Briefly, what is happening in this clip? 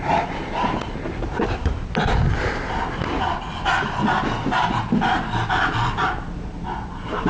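Bulldog panting hard in rapid rhythmic breaths while playing, with a few louder sudden sounds.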